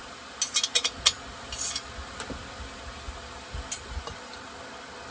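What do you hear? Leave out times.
Small clicks and taps of plastic and metal chainsaw parts being handled and fitted during assembly.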